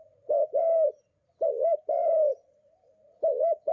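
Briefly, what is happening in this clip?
Spotted dove cooing loudly in repeated short phrases. There are a few coos early on.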